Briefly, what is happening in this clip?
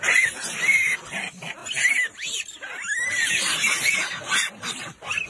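A troop of macaques squealing and screeching, many short rising-and-falling calls overlapping one another.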